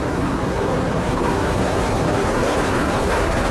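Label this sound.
wind noise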